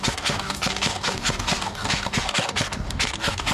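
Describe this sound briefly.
Airsoft guns firing in rapid, continuous volleys.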